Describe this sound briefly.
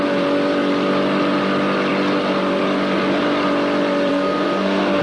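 Motorboat engine running in a steady drone.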